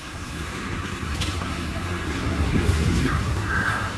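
A steady low outdoor rumble, with a crow cawing briefly near the end.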